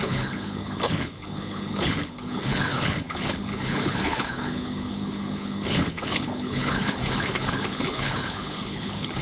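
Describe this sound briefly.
Juki industrial sewing machine running as a T-shirt collar support is stitched: a steady motor hum, with stitching that comes and goes and scattered sharp clicks.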